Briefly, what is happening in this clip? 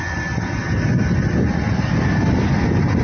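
Crane truck's diesel engine running steadily to power its truck-mounted hydraulic crane as the crane lifts a heavy load, with faint steady high-pitched tones above the engine sound.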